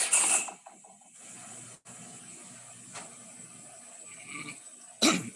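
Two short cough-like bursts: a loud one near the start lasting about half a second, and a sharper one with a sudden onset about five seconds in. A faint steady hum runs between them.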